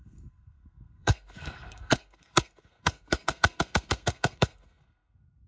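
Taurus TX22 Compact .22 LR pistol firing cheap Federal rounds with no suppressor: three spaced shots, then a fast string of about ten shots at roughly six a second, ending near the end.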